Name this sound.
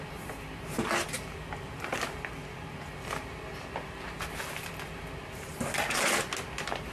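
rustling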